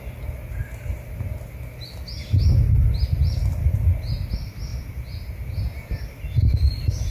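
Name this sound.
bird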